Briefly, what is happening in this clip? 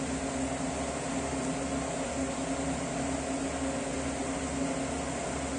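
Steady mechanical hum with a constant low drone and an even hiss, unchanging throughout, like a running fan or other room appliance.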